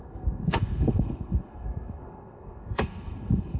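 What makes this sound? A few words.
Roman candle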